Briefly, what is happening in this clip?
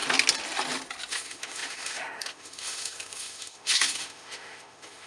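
Dry, stony soil being tipped into a plastic pot.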